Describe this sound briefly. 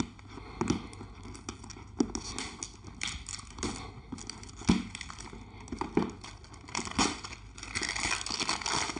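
Clear plastic shrink wrap being torn off a cardboard box and crumpled.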